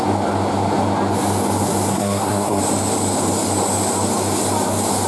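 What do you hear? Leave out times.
Class 142 'Pacer' diesel multiple unit heard from inside the carriage while running: a steady, loud drone from its underfloor diesel engine, with a fast, even pulse in the low note, over a dense running noise from the train on the track.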